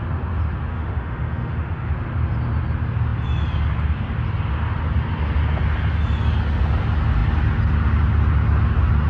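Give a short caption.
Outdoor ambience.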